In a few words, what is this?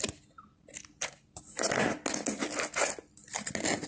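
slime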